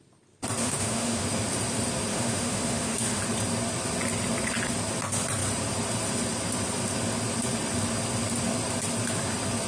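Eggs being cracked into a ceramic bowl by hands in plastic gloves: scattered small clicks and taps over a steady hum of room noise that starts suddenly about half a second in.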